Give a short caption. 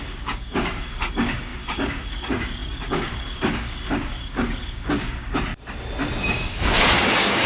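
Battery-powered toy steam locomotive and wagon running along plastic track, a steady rumble with evenly spaced clicks.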